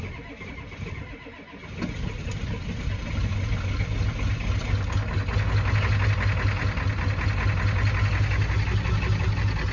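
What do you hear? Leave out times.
1993 Ford F-250's 7.3 IDI V8 diesel cold-starting.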